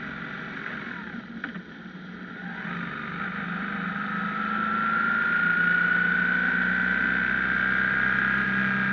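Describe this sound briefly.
BMW R1150GS air-cooled boxer twin running under way, with a high whine that rises and falls with engine speed.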